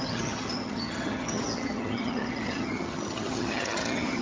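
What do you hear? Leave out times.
Woodland birds chirping, with scattered sharp clicks and knocks as a climber moves up through a tree's branches on his lanyards.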